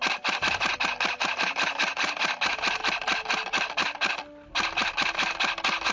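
Airsoft electric rifle firing on full auto, a fast even rattle of about eleven shots a second in long strings, with short breaks right at the start and about four and a half seconds in.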